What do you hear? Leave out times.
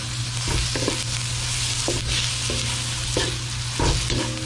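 Pork, garlic and onion sizzling in oil in a stainless steel wok. They are stirred with a wooden spatula that scrapes and clicks against the metal pan.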